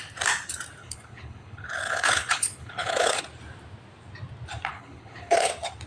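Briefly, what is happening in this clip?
Large tailor's shears cutting through folded blouse fabric to trim the sleeves: about a dozen short, separate snips at an uneven pace.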